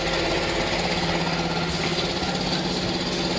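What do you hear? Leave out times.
BSPM-420 automatic powder packing machine and its screw-conveyor feeder running.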